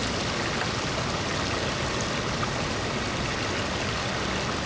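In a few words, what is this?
ambient noise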